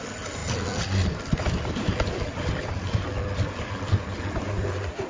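Cast-iron cross-slide drill press vise being cranked by hand: irregular light metallic clicks and rattles from the handle and lead screw as the table moves.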